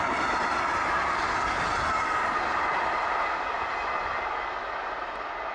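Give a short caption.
Bombardier Traxx electric locomotive hauling a container freight train, approaching and passing at speed.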